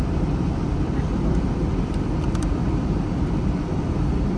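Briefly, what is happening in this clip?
Airbus A321 cabin noise in flight: a steady rush of airflow and jet-engine noise, deep and unchanging.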